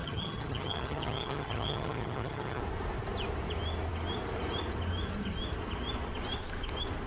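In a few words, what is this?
bird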